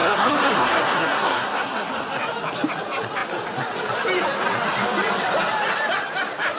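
Studio audience laughing, loudest in the first couple of seconds and carrying on through.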